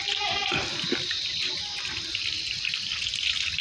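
Water poured from a mug splashing and dripping over a freshly plucked chicken as it is rinsed and rubbed by hand, in scattered small splashes.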